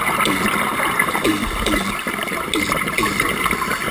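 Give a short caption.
Underwater ambience picked up through a camera housing: steady gurgling, bubbling water noise.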